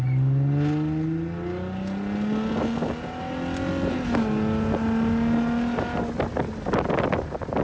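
2010 Ford Mustang's 4.0-litre V6 with its muffler deleted, accelerating: the exhaust note climbs steadily in pitch for about four seconds, holds at a steady pitch for about two more, then drops away near the end. Heard from inside the car's cabin.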